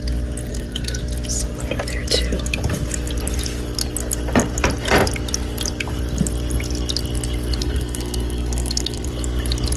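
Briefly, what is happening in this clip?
Aquarium water trickling and dripping into the tank over a steady low hum.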